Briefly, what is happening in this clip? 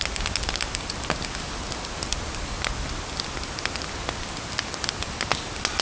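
Small wood fire crackling in a camp stove, with irregular sharp snaps and pops that come in scattered clusters.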